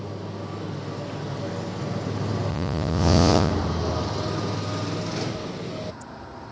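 A motor vehicle driving past, growing louder to its closest point about halfway through, then fading. Near the end the sound cuts abruptly to a quieter, steadier low hum.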